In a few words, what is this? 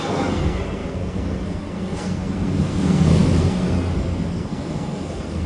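vehicle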